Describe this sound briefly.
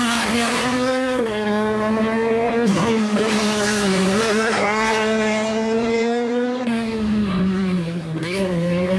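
Rally car engine revving hard through tight bends, its pitch climbing and dropping again and again as the driver accelerates, lifts and changes gear.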